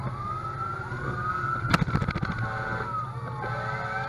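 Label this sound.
siren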